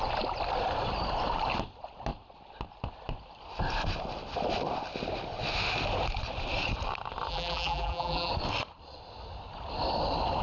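Shallow river water rushing and sloshing around an inflatable canoe as a paddler wades alongside it. A string of sharp knocks and bumps, about one to three seconds in, comes from the boat and its gear being handled.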